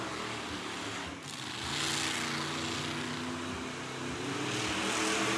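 Monster truck engine revving hard, its pitch rising and falling under loud exhaust noise, with a climbing rev near the end.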